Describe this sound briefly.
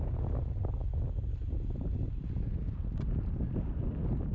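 Heavy wind buffeting a helmet-mounted action camera's microphone on a fast mountain bike descent, with mountain bike tyres and frame rattling over dirt and loose rocks in scattered knocks.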